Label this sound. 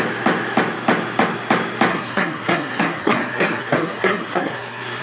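hammer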